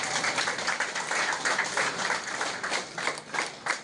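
A group of people applauding, a dense patter of hand claps that thins out to more separate claps near the end.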